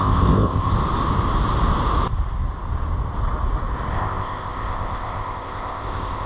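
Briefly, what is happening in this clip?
Wind buffeting the microphone over the steady wash of breaking surf.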